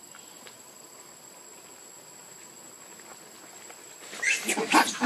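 Baby pig-tailed macaque giving a quick run of four or five loud, high squeals about four seconds in, then one short squeak just before the end.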